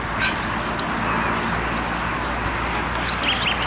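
Wild birds chirping in quick, repeated short calls, starting about three seconds in, over a steady background hiss.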